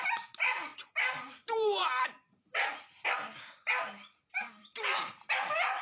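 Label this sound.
dog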